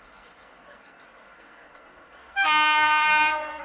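Horn of a WAG-7 electric locomotive sounding one loud blast of about a second, about two-thirds of the way in, then fading away.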